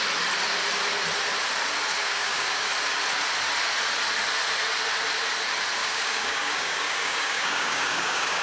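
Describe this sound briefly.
Several Lionel O-gauge electric model trains running together on three-rail track: a steady rattle of metal wheels on the rails mixed with the whir of their motors.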